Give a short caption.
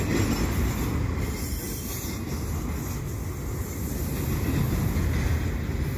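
Freight train of double-stack container well cars rolling past close by: a steady low rumble of steel wheels on rail, with repeated clacks as the wheels pass over the rails.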